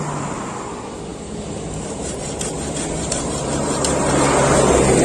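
Rustling of grass and leaves as a cut leafy branch is handled and pulled through the grass, swelling over the last couple of seconds.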